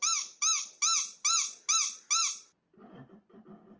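Six identical high-pitched squeaks in a quick, even row, each rising then falling in pitch. They are followed near the end by a man laughing.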